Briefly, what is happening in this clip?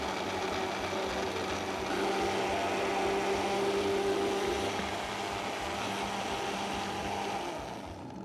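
Countertop blender running, blending ice cubes, strawberries and milk into a smoothie.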